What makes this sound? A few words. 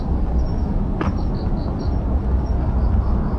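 cricket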